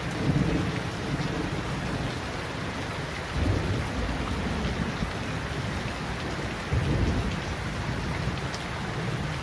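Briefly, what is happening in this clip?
Steady rain falling on leaves and a wet paved yard.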